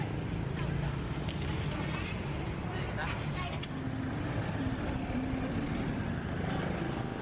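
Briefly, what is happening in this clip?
Busy street ambience: a steady rumble of passing motorbikes and cars, with people talking in the background.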